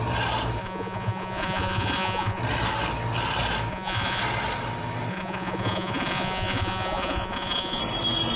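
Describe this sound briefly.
Wood lathe turning a long wooden spindle while a hand-held turning chisel cuts it: a continuous rasping, shaving noise over a steady low hum.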